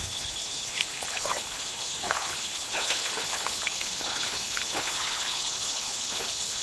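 Steady high-pitched chirring of insects, with footsteps crunching on gravel every second or so and a brief low bump of camera handling right at the start.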